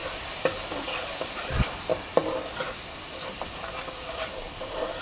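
Chopped onion, tomato and ground spices sizzling in hot oil in a pan while a metal spoon stirs them, with scattered clicks and scrapes of the spoon against the pan.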